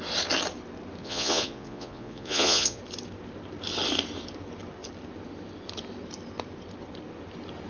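Close-up eating of a butter-garlic giant freshwater prawn held in the hands: four noisy bites about a second apart, then only faint small clicks of chewing.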